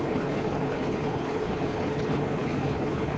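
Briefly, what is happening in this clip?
Steady mechanical hum over an even hiss, with a constant mid-pitched tone, unchanging throughout.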